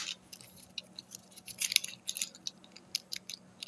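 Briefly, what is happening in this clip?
Plastic and foil wrapping of a Kinder Joy toy capsule crinkling and tearing as it is unwrapped by hand, in short bursts with pauses.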